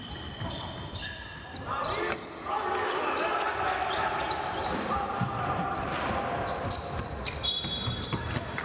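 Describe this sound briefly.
A basketball bouncing on a hardwood court with sharp knocks, short high sneaker squeaks, and voices calling out in the hall.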